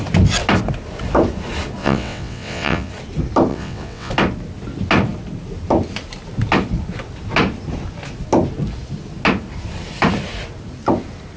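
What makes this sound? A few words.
knocking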